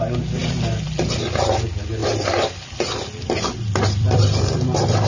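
Food frying in a pan while being stirred, heard as a run of irregular scraping strokes with sharp clicks over a steady low hum.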